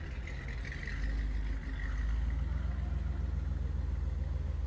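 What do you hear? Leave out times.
Classic car engines idling. First comes a steady idle.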